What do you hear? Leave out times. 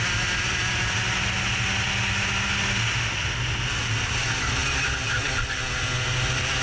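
Racing kart's two-stroke engine under race conditions.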